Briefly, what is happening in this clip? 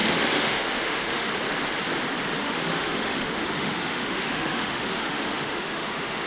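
Ocean surf breaking on a beach.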